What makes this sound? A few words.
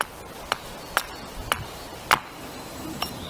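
axe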